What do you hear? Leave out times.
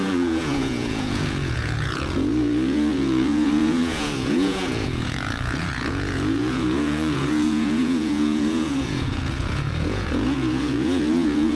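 GasGas 450 motocross bike's four-stroke single-cylinder race engine being ridden hard, its pitch climbing and dropping again and again as the throttle is opened and shut.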